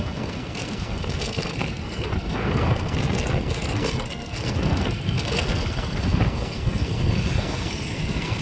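Wind buffeting the microphone of a moving two-wheeler, with its engine and road noise running underneath.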